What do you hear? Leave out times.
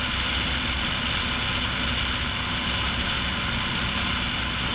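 Piper Pacer light aircraft in flight: the piston engine and propeller drone steadily under rushing airflow noise on a microphone mounted outside on the wing strut.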